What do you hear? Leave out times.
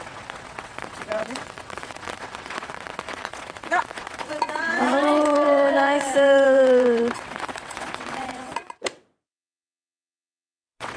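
Rain falling: an even hiss full of small drop ticks.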